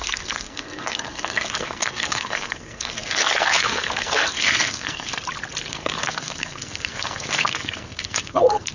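Hands digging and scooping through thick wet mud: squelching, sucking and splattering, with water trickling. The loudest and wettest stretch comes at about the middle.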